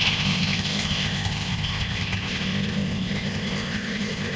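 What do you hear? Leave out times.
Ford Econoline short bus's engine revved hard and held at high revs while its oversized tyres churn through deep mud.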